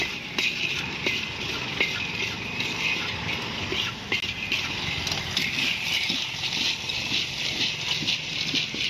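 Hot sand and black chickpeas scraped and stirred with a scoop in a large metal wok: a constant gritty rustle full of small clicks as the chickpeas roast in the sand. A low steady rumble runs underneath.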